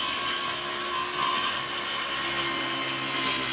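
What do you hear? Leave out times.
DeWalt DCS393 20V MAX cordless circular saw ripping a long cut through a plywood sheet. The motor whine and blade hiss run steadily.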